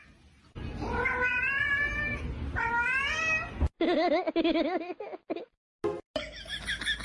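Domestic cat meowing for a treat: three drawn-out meows that rise in pitch, then a lower, wavering call. Near the end a different sound takes over, a rapid high pulsing.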